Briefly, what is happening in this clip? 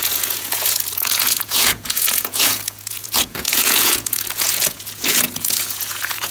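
Hands kneading and stretching a thick slime, giving runs of sticky crackles and clicks.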